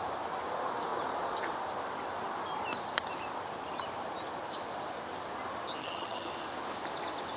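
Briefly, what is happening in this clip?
Outdoor pond ambience.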